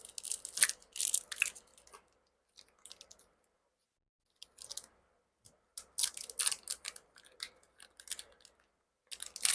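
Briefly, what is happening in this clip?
Close-miked chewing and mouth clicks of someone eating bánh ít lá gai, a glutinous rice cake.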